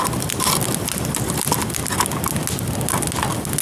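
Wood fire crackling, with many sharp, irregular pops and snaps from the burning logs and branches.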